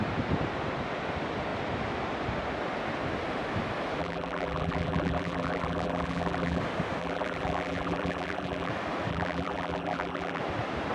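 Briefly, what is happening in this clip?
Steady rush of a fast mountain river, the Kameng, flowing over rocks below a suspension bridge.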